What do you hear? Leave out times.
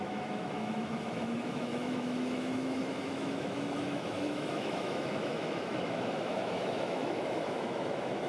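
Rhaetian Railway passenger train pulling out behind a Ge 4/4 III electric locomotive, its coaches rolling past at close range.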